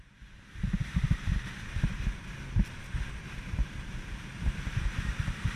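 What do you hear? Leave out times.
Wind buffeting the action camera's microphone during a fast ski descent, an uneven low rumble, with the steady hiss of skis running over groomed snow. The sound drops for a moment several times.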